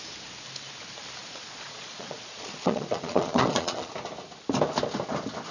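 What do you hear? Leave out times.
Steady hiss of rain in the surrounding trees and bush.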